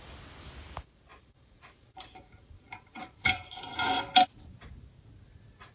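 Small metallic clicks and taps from steel split valve collets and long-nose pliers against a compressed valve spring retainer and valve stem. A short cluster of clicking and scraping comes about three and a half seconds in and ends in a sharp tick.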